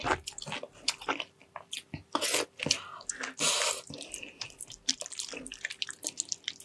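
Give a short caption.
Close-up wet chewing and lip smacking of soft, gelatinous braised pig's trotters: an irregular run of sticky smacks and clicks.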